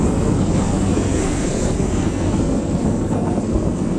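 Wind rushing over the microphone of a moving motorcycle, a steady loud noise with engine and road rumble beneath.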